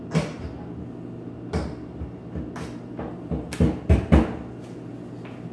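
A run of sharp clicks and knocks over a steady low hum, a few spaced out and then a quick cluster about three to four seconds in, the last one the loudest.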